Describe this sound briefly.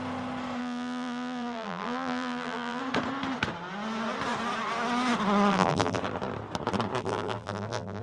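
Audi S1 RX quattro rallycross engines, turbocharged 2.0-litre four-cylinders, revving hard and rising and falling over and over, with sharp bangs and pops from the anti-lag system.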